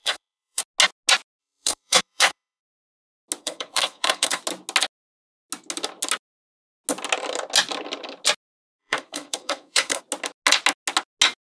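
Small magnetic balls clicking as they snap onto one another: single sharp clicks at first, then longer runs of rattling clicks as rows and clusters of balls are pressed into place.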